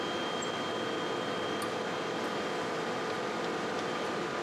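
Steady machine hum with a few faint steady tones, from a running HPLC pump and lab ventilation; a faint tick about two seconds in.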